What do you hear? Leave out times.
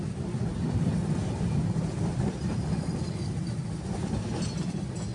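Diesel locomotive of an express passenger train approaching and passing close by.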